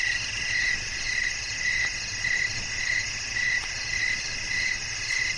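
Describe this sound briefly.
Night chorus of crickets.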